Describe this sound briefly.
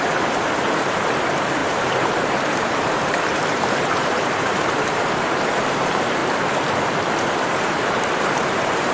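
Running water: a steady, even rush like a flowing stream, with no breaks or changes in level.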